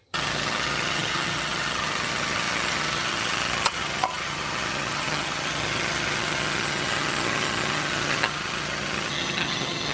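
Heavy diesel engine idling steadily, with a couple of sharp metal clanks about four seconds in. Near the end a louder, lower engine sound from the semi truck and lowboy trailer takes over.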